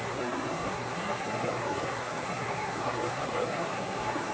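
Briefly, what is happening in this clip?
Steady background hiss with a constant low hum, like a fan or air conditioning running.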